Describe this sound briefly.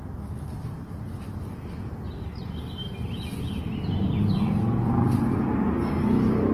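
A garden rake scraping through dry soil, ash and grit in scattered strokes, with short clicks and scrapes.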